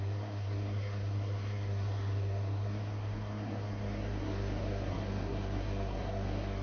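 Komatsu PC75 excavator's diesel engine running steadily at working revs, a loud low hum, while the arm lifts a bucket of soil and swings it toward the truck.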